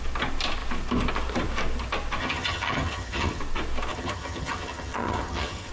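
Small clicks and taps of a metal bolt against the radiator's plastic mounting rail and bracket as it is fitted by hand, with one sharper click about five seconds in, over a low steady hum.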